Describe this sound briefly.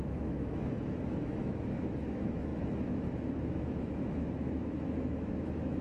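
Steady cabin noise inside an airliner descending on final approach: jet engine and airflow noise, an even low drone with a faint steady whine above it.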